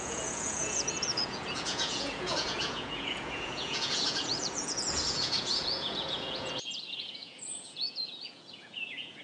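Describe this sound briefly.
Small songbird singing: rapid, high-pitched chirping and warbled phrases with short pauses between them.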